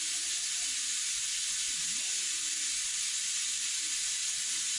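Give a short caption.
Compressed-air vacuum brake bleeder hissing steadily as air rushes through its venturi, starting abruptly and never changing: it is drawing old fluid out through the left-hand rear brake's bleed nipple.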